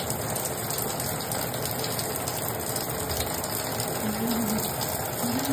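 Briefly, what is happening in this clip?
Shower water running steadily, the spray pouring into a bathtub.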